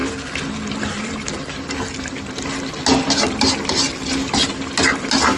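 A spatula stirring a thick curry in a metal kadai over the flame. It starts with a soft sizzle, and from about two and a half seconds in comes a run of quick, irregular scrapes and knocks against the pan.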